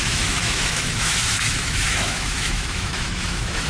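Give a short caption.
Sea surf and wind: a steady rushing wash that swells and eases, over a constant low rumble.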